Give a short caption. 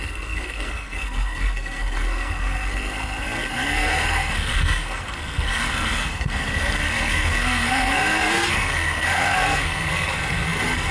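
KTM dirt bike engine running under way, its pitch repeatedly climbing and dropping as the rider accelerates and shifts through the gears.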